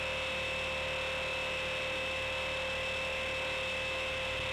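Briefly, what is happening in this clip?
Electric motor and rotor of a Blade 400 RC helicopter running in flight, heard up close from a camera mounted on the helicopter: a loud, steady whine at constant pitch over a rushing hiss of rotor noise.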